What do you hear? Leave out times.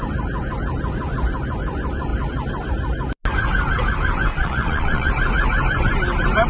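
Police siren sounding with a fast warble, heard from inside a moving car over loud engine and road rumble.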